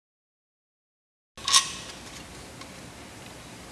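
Dead silence for about a second and a half, then a single light clack as the throttle body is pulled free of the intake. Faint room noise with a few small ticks follows.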